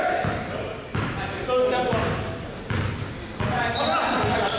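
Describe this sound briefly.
A basketball bouncing on a hardwood gym floor during play, with players' indistinct shouts and calls echoing in the large hall.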